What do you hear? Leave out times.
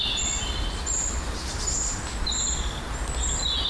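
Songbirds singing in a park's trees in spring, several overlapping phrases.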